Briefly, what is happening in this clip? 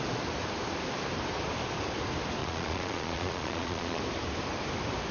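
White water rushing steadily down a stepped concrete weir in a river, an even, unbroken rush of tumbling water.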